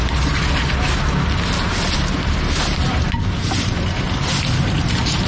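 Stone pestle grinding and scraping peanut chilli sauce in a wide stone mortar, with a few short sharp knocks, over a steady low rumble.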